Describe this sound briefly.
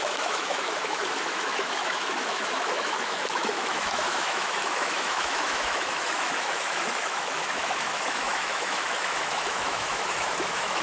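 Steady rushing of a clear mountain stream flowing over rocks.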